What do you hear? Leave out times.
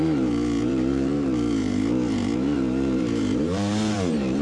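Enduro dirt bike engine running under the rider, the throttle rolled on and off so the revs rise and fall.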